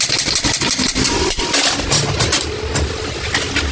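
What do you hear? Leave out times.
Garage work noise.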